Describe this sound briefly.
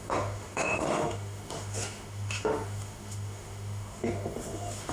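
Scattered light knocks and clinks of plastic kitchenware being handled and set down on a wooden table: a small plastic bottle and a plastic measuring jug with a spoon in it. About half a dozen separate knocks, over a low hum.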